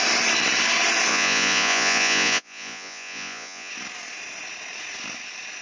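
Electric hand mixer whirring as its beaters whip egg whites and icing sugar into meringue in a stainless steel bowl. The loud whir drops suddenly to a much quieter steady whir a little under two and a half seconds in, then cuts off near the end.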